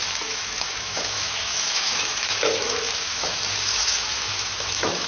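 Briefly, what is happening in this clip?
Potato patties shallow-frying in hot oil in a nonstick pan: a steady sizzle with a few sharp clicks scattered through it as a metal spatula turns the patties.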